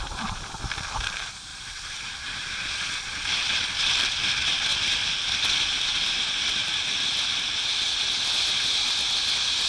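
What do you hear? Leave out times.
Steady loud hiss of a motorcycle riding on wet, rain-covered asphalt: tyre spray and rushing air.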